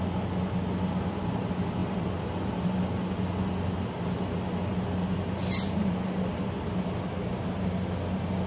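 Steady low hum of room noise, with one brief, sharp crackling noise about five and a half seconds in.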